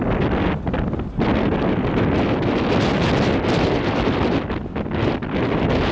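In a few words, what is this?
wind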